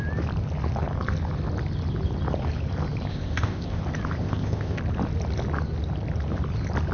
Langer See, river Dahme, near Grünau, Berlin - river side ambience
forest at lake Langer See, waves lapping gently at the bank, distant drone of a boat
(SD702, NT1A)
Berlin, Germany, 30 March